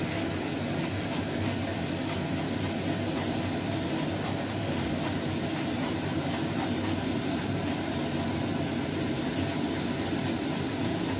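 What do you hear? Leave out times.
A masala of garlic and tomato sizzling in a pot while a spoon stirs it, over a steady background hum.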